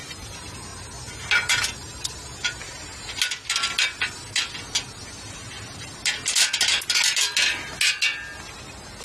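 Light metallic clinks and rattles in irregular clusters as a bicycle's rear fender and its metal stays are worked loose at the rear of the frame and lifted off.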